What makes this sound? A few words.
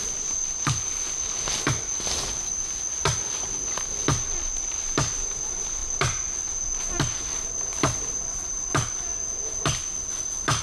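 wood chopping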